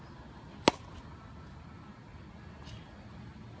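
A single sharp crack about a second in: a tennis racket's frame striking a ball lying on a hard court, catching it from the outside and underneath to flick it up off the ground. A steady low background hum lies beneath.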